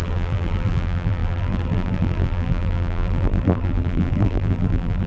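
Wind buffeting a GoPro's microphone on a bicycle coasting fast downhill: a steady low rumble, with a few faint brief crackles around the middle.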